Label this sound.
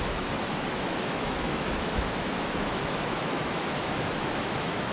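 ambient noise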